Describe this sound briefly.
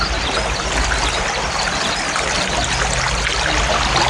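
Small waves lapping and trickling among the rocks at the edge of a calm sea: a steady wash of water that rises and falls gently, with light splashes.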